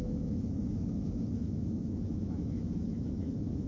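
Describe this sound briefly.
Airbus A320-family airliner's jet engines at takeoff thrust, heard from inside the cabin as a loud, steady low rumble through liftoff and the initial climb.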